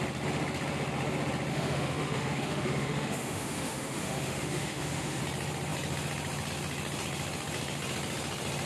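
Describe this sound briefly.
Band sawmill running with its blade cutting lengthwise through a log: a loud, steady machine drone mixed with the noise of the blade in the wood.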